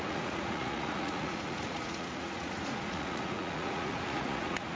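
Steady machine noise of a semi-automatic L-sealer and shrink tunnel running, with one sharp click near the end.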